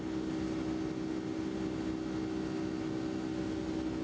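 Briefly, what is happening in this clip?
Boeing 757-200's turbofan engines at takeoff thrust, heard from inside the cabin: a loud, steady engine drone with several held tones through the takeoff roll, lift-off and initial climb.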